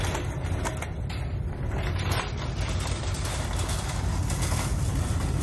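Steady low rumble of an idling vehicle engine, with a crunching, rattling noise that grows fuller from about two seconds in, as a shopping cart is pushed across packed snow.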